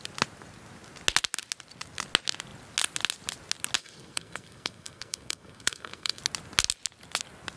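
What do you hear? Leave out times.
Wood fire crackling with frequent irregular sharp pops and cracks.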